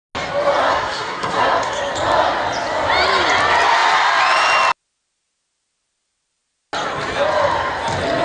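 Indoor volleyball match sound in a gym: ball and shoe noises on the court floor under a crowd that grows louder and cheers, peaking about four seconds in. The audio cuts out abruptly for about two seconds at a highlight-reel edit, then the match sound resumes.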